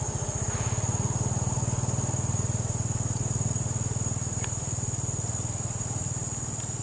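Steady high-pitched insect buzz, with a low pulsing hum like a motor beneath it and a few faint clicks.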